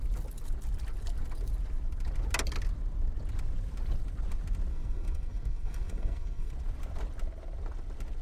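Steady low rumble of wind on the microphone and a small Mercury outboard running at trolling speed on an aluminium dinghy, with one sharp knock about two and a half seconds in.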